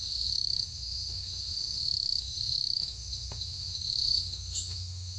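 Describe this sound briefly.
Rainforest insect chorus.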